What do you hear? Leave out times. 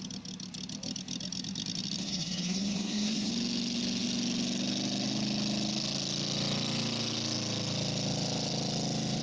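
Moki 250cc five-cylinder radial engine of a quarter-scale RC Hawker Sea Fury running up to full power for its take-off run.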